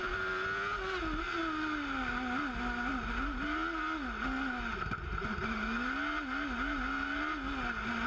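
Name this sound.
race car engine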